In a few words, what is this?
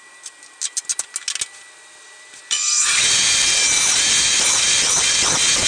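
table saw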